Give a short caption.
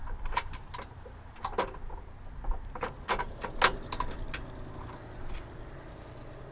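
Metal clinks and clicks of the steel pin and red safety brace on a Cat 265 compact track loader's lift arm as the brace is pinned back up in its stowed position. Underneath is a low steady hum of the machine running.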